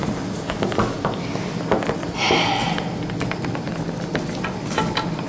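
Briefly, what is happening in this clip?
Small plastic toy figures and doll furniture handled and set down on a tabletop.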